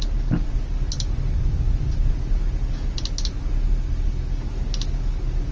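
Computer mouse clicking: about half a dozen short, sharp clicks, some in quick pairs, spread over a few seconds, over a faint steady low hum.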